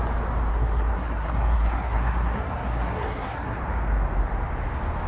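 Steady low rumble and hiss of outdoor street traffic, with no distinct engine or motor tone standing out.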